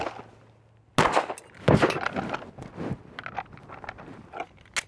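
A shot-timer beep, then about a second and a half later a single pistol shot; the rest is the clicks and clatter of a one-handed reload from slide lock, the empty magazine coming out and a fresh one being seated.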